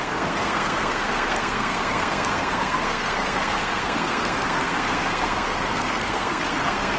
Soundscapes > Indoors
Empty swimming pool. Ambient. Water
pool, swimming, Water, Ambient